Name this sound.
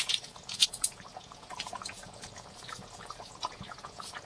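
cooking pot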